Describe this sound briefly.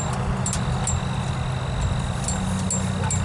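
Polish being rubbed by hand onto a bare aluminium grill shell.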